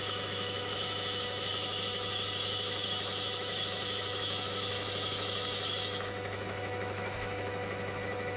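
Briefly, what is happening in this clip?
Metal lathe switched on and running steadily with a motor hum while a cutting tool turns down the outside diameter of a brass bush.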